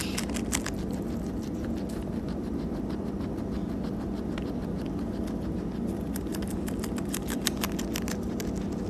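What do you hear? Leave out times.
A guinea pig chewing a romaine lettuce leaf: rapid, crisp crunching clicks in bursts with short pauses between them. A steady low hum runs underneath.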